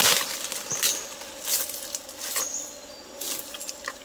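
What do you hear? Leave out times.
Dry bamboo leaves and twigs crackling and rustling in irregular bursts as bamboo stalks are handled and pulled.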